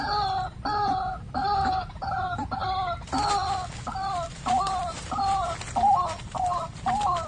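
White-breasted waterhen calling, a steady series of harsh pitched notes at about two a second. About three seconds in, rustling and flapping join the calls as a waterhen is caught in the net trap, and the sound cuts off abruptly near the end.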